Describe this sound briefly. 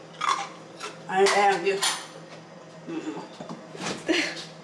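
A metal spoon stirring a drink in a drinking glass.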